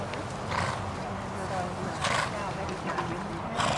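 Lipizzaner horse trotting under a rider on sand arena footing. Three short rushing bursts come about a second and a half apart.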